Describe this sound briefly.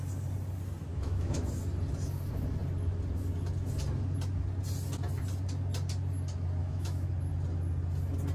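Komatsu PC3000 mining excavator running under load as it digs and swings, heard from inside its cab: a steady low drone.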